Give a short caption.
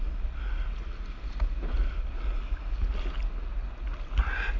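Wind rumbling on the camera microphone over open sea, with water sloshing and splashing around a stand-up paddleboard.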